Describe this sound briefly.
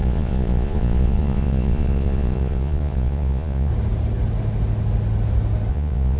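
Diesel bus engine heard from inside the passenger saloon while under way, its low note swelling and easing as it pulls and backs off, with a faint turbocharger whine.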